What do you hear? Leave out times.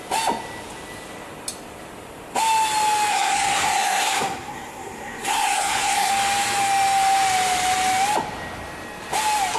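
Air drill drilling out aircraft rivets.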